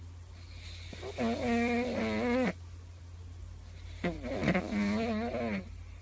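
Pug snoring: two drawn-out, wavering snores about three seconds apart, the first about a second in, over a low steady hum.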